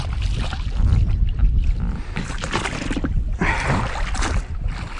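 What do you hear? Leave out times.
Oars of an inflatable rowing boat splashing through choppy water stroke after stroke, with scattered knocks from the oars, over a steady low rumble of wind on the microphone.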